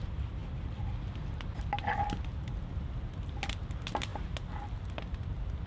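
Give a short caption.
Large knife chopping raw goose meat on a wooden cutting board.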